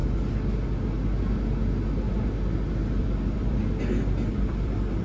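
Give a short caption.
Door-closing warning beeper of a PESA EN97 WKD electric multiple unit sounding a string of high beeps.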